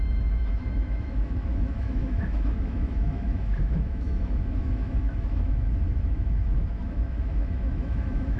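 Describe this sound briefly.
Creality K1C CoreXY 3D printer running a fast print: a steady low rumble and hum from the machine.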